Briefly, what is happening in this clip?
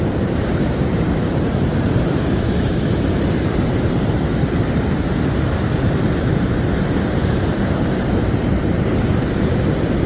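River current rushing over a shallow riffle, a steady wash of water, with wind buffeting the microphone.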